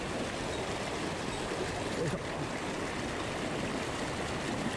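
Fast mountain stream rushing over boulders in white-water riffles: a steady, loud rush of water.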